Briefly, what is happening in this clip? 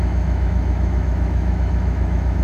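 Caltrain F40PH-2 diesel locomotive running with a steady low rumble as the train slows to a stop at the platform.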